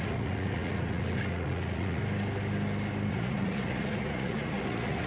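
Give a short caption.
Gravely ZT XL-60 zero-turn mower's engine running at a steady speed as the mower drives along, a loud even hum.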